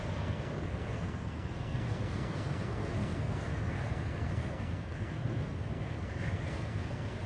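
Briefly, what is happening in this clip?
Double-stack container well cars of a Florida East Coast Railway intermodal freight train rolling past: a steady low rumble of steel wheels on the rails, with an occasional clack over the rail joints.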